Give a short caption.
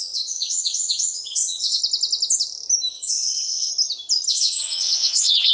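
Songbirds singing in phrases of rapid, high-pitched trills and warbles.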